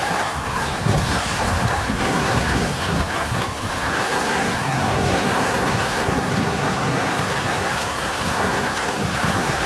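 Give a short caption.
Tractor-driven Seppi Miniforst pick-up shredder running steadily while its rotor chews through heaped branches and pruning debris, a loud continuous noise over the tractor's engine.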